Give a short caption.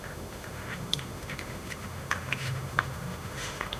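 A kitten eating dry kibble from a bowl: a continuous run of irregular crisp crunches and clicks as it chews.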